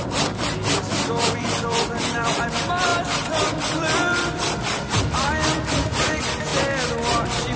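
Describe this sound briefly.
Carl Schlieper "Tjap Mata" hand saw cutting through a 10 x 15 cm factory-processed timber block, in a fast, even rhythm of saw strokes.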